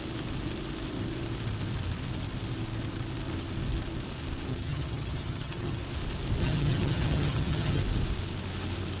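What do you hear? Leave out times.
Suzuki Jimny driving, heard from on board: a steady engine note under a constant hiss.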